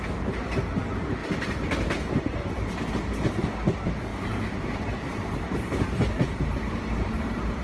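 Steady low rumbling noise with many irregular clicks and knocks, a mechanical travelling sound like a moving vehicle.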